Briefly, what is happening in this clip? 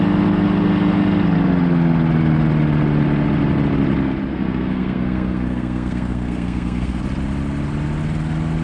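Quicksilver ultralight's engine and propeller running at low power during the landing rollout.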